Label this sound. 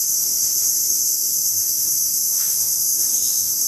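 insects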